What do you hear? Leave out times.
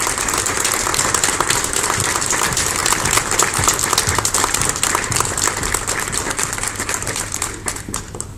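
Audience applauding.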